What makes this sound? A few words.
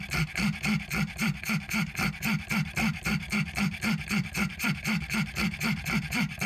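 dog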